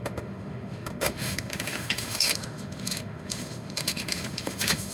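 Hard plastic clicks and small scrapes of an electrical connector being worked loose and unplugged from a MAP sensor on an intake manifold, with the sharpest click about two and a half seconds in.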